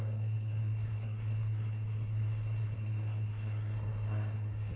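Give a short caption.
Motorcycle engine running steadily at an even pitch.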